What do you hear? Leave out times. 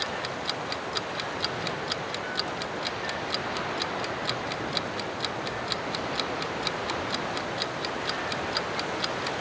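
Clockwork mechanism of a time-lapse panning timer ticking steadily and rapidly as it slowly turns the camera, over a steady background hiss.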